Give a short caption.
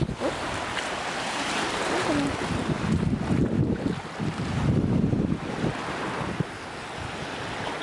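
Small waves washing around the ankles in shallow surf, with wind rumbling on the microphone.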